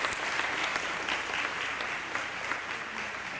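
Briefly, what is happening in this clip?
Audience applauding.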